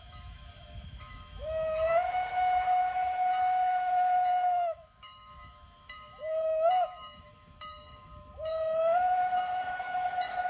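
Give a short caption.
Strasburg Rail Road No. 89's shrill former Pennsylvania Railroad banshee steam whistle on a 2-6-0 Mogul, blowing the grade-crossing signal: two long blasts, one short.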